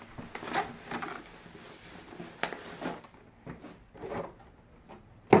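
Bubble wrap crinkling and a cardboard box being handled, with scattered small clicks and rustles. There is one loud thump about five seconds in.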